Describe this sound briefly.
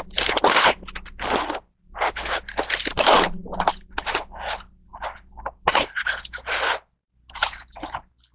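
Clear plastic packaging crinkling and crackling in irregular bursts as a cellophane sleeve is unwrapped and rigid clear blister trays are pulled apart and handled.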